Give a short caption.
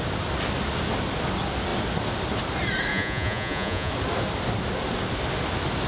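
Steady rumble of a long freight train's wagons rolling over a steel rail viaduct, mixed with city road traffic.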